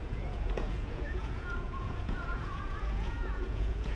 Köln, Gleisdreieck, things heard on the terrace of restaurant Olympia. The area is surrounded by busy rail tracks.
(Sony PCM D50, Primo EM172)
Köln, Germany, 20 August 2015, 19:15